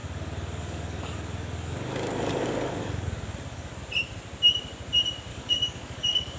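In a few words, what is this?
scooter engine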